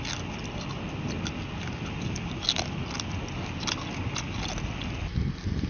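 A person biting and chewing cooked crab, with scattered sharp crunches and mouth clicks over a low steady rumble.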